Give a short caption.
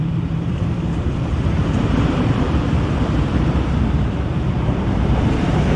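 2022 Nissan Armada's 5.6-litre V8 working hard under load as it climbs a steep, muddy hill in four-wheel-drive low.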